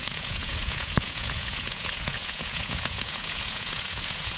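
Moose meat frying in its fat in a cast-iron skillet: a steady sizzle with a few sharp pops, the clearest about a second in.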